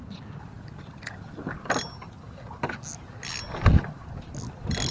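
Handling noise from a spinning rod and reel: scattered light clicks and rattles, with a dull thump about four seconds in as a sleeve brushes over the camera, over a low wind rumble.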